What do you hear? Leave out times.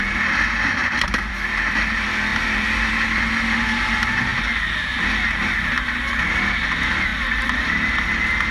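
Resleeved 427ci aluminum LS-based V8 of an Ultra4 off-road race car running hard under racing load, its pitch rising and falling as the throttle and gears change. Heard from a camera mounted on the hood.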